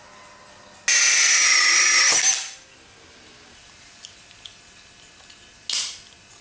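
A power drill runs in one burst of about a second and a half, a high whine that starts and stops abruptly. About five and a half seconds in comes a single sharp click.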